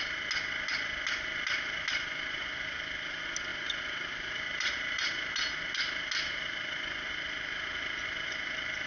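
Hand hammer driving a bolt into a freshly drilled hole in the rock: six sharp strikes at about two and a half a second, a pause of about two seconds, then five more, after which the hammering stops.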